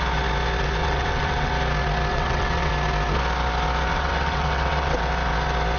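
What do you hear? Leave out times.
Small gas engine of a 32-ton log splitter running steadily.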